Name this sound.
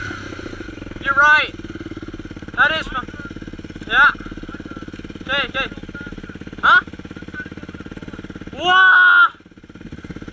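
dirt bike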